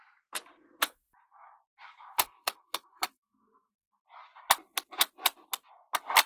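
Small neodymium magnetic balls snapping together with sharp metallic clicks as slabs of them are pressed and fitted into place, with softer rolling and scraping of the balls in between. The clicks come singly and in small groups at first, then in a quick run near the end.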